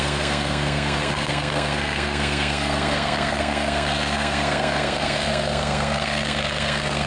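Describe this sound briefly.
Helicopter lifting off and climbing away, its rotor and engines running steadily and loud.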